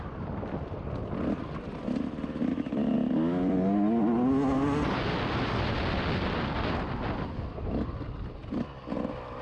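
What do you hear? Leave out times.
Yamaha YZ 144 two-stroke single-cylinder motocross engine revving hard and falling back over and over as the rider works the throttle and gears around the track, with stretches of rushing noise.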